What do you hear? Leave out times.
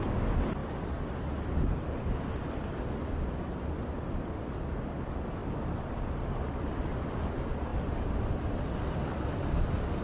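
Sea surf breaking and washing over the rocks of a breakwater, with wind buffeting the microphone.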